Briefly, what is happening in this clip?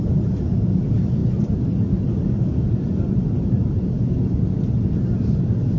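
Airliner cabin noise on approach to landing: a steady low rumble.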